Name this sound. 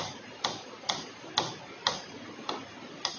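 wood chopping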